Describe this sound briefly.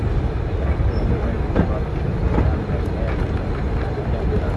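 Passenger carriage running on rails: a steady low rumble with scattered faint clicks from the wheels.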